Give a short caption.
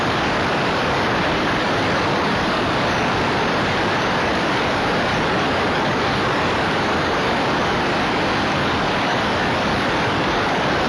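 Loud, steady rushing of airflow over a camera mounted on the tailplane of a Eurostar light aircraft in flight, with the aircraft's engine and propeller blended into the noise.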